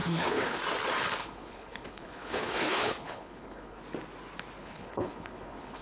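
Rustling and brushing as a mesh screen and curtain rub against the handheld camera, in two main swells, with a few faint clicks and one sharp knock about five seconds in.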